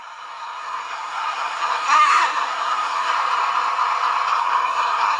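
Sound-chip recording of a Class 70 diesel locomotive's engine playing through the small speaker of a model locomotive, growing louder over the first second or so and then running steadily. About two seconds in there is one short horn blast.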